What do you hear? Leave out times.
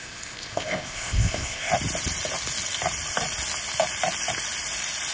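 Beaten eggs frying in a pan.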